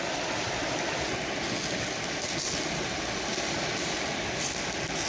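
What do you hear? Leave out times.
Wood-ember fire under ducks roasting on bamboo skewers, giving a few sharp crackles and pops against a steady rushing background.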